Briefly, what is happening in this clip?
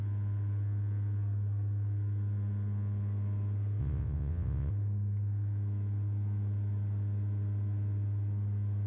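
Dash 8 Q400 turboprop engines and propellers running at climb power in flight: a steady, unchanging low drone with a strong hum and its overtones.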